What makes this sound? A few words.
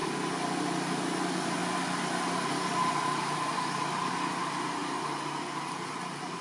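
engine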